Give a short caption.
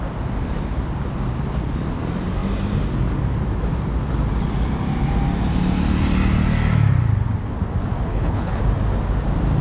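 City street traffic: a steady rumble of engines.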